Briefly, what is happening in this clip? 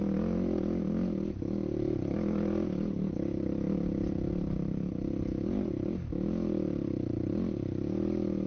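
Dirt bike engine revving up and down with constant throttle changes while riding a rough trail, with a few brief throttle-offs.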